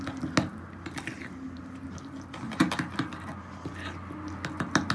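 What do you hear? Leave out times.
A metal spoon stirs a thick poppy-seed, sugar and oil paste in a ribbed glass bowl, clicking against the glass.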